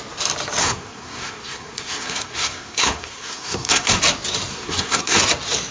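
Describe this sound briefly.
Stanley No. 71 router plane's blade paring wood from the bottom of a groove across the grain, a run of short, irregular scraping strokes with brief pauses between them. It is taking out the last of the waste to level the groove's bottom flat.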